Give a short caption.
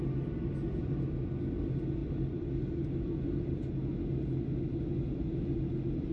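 Steady cabin rumble of a Boeing 737-800 in flight, heard from a window seat: jet engine and airflow noise with a strong low hum, holding an even level.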